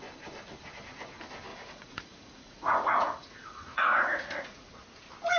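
Animal calls: two short, loud bark-like sounds about a second apart, then a brief pitched whine-like call near the end.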